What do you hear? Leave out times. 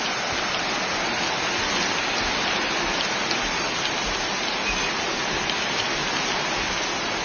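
Steady, even rushing of water, unbroken and at one level throughout.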